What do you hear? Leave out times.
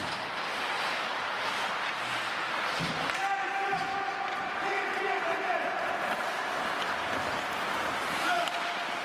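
Ice hockey play in an indoor rink: skates scraping the ice, sticks and puck clacking, and players shouting to each other, with a steady echoing hall sound under it.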